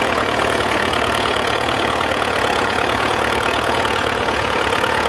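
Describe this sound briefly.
Engine of a vintage steel-wheeled tractor running steadily while it pulls a plough through the soil.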